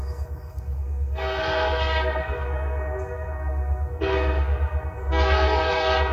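RJ Corman diesel locomotive's multi-chime air horn sounding from the distance for a grade crossing: a long blast, a short one, then a final long one, over a steady low rumble.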